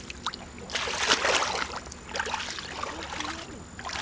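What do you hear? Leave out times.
Water sloshing and splashing in four bursts as a plastic basket is swished through shallow muddy water to rinse its catch.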